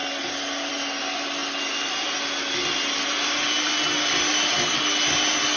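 Electric hand mixer running steadily, its twin whisk beaters whipping a thick cream mixture in a glass bowl; a constant motor hum and whir.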